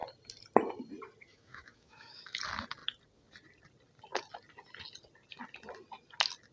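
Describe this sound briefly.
Close-miked chewing and mouth sounds of a person eating flatbread and curry, made up of irregular sharp clicks and smacks.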